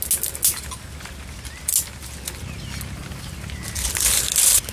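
Dry twigs and leaves being handled while a fire is laid under a bamboo tube: a few sharp snaps in the first two seconds, then a louder crackling rustle near the end.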